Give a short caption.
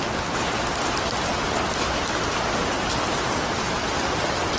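Steady rain falling, an even hiss with many scattered sharp ticks of individual drops striking a surface.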